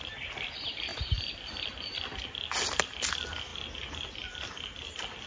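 A high-pitched insect chirring, pulsing at an even rate of several pulses a second. Low footstep thuds are heard, the loudest about a second in, with a few sharp clicks around halfway.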